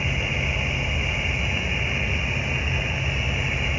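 Steady drone of a ship's engines heard on deck, a constant low rumble with a steady hiss higher up and no change in pace.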